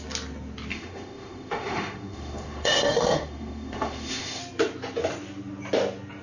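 Metal wok set down on a cast-iron gas burner grate with a loud clatter about three seconds in, with a few lighter knocks and clinks of metal before and after.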